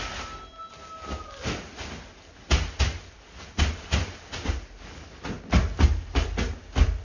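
Woven polypropylene bulk bag rustling and crackling as hands pull its lifting straps together and work the top closed, with irregular dull thumps as the full bag is pressed down, most of them in the second half.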